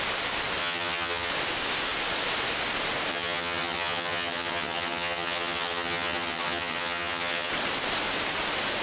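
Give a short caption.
Dense stand of reeds rustling in strong wind: a steady, even hiss of leaves and stems.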